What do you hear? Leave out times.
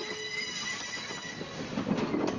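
Steel wheels of passenger railcars rolling past on a curving siding, squealing in high, steady tones that come and go, over continuous rolling noise with scattered knocks from the wheels.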